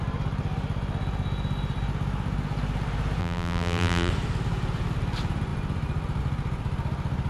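Motorbike engine running steadily while riding, with a brief louder rush of noise about halfway through.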